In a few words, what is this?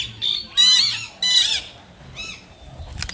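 monkey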